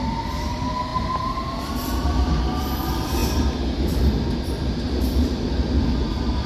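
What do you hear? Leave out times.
London Underground S Stock (Bombardier Movia) train on the move.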